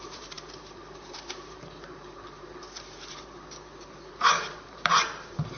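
Small kitchen knife faintly scraping and cutting the core out of a red apple half. Near the end come three louder knocks on a wooden cutting board as the knife and apple half are set down, the last one a dull thud.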